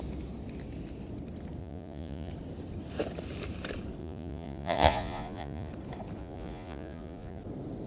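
Rustling of grass and weeds as someone pushes through riverbank vegetation, over a steady low rumble of wind on the microphone. A few sharp knocks come around three seconds in, and a louder one comes about five seconds in.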